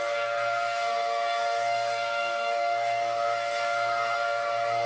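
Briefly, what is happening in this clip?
ACA Allertor 125 rotating outdoor warning siren with a 10/12-port rotor sounding its Alert signal at full speed: a loud, steady two-tone chord holding one pitch, swelling and dipping slightly in volume as the horn turns.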